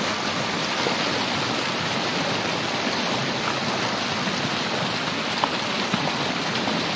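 Shallow, rocky stream running over stones: a steady rush of water.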